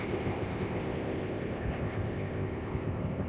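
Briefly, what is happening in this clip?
Steady aircraft engine noise beside a parked turboprop airliner: a constant loud rush with a steady droning tone and a low hum underneath, unchanging throughout.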